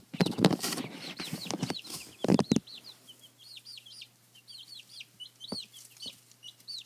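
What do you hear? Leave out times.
Three-and-a-half-week-old chicks peeping, a continuous stream of short high peeps.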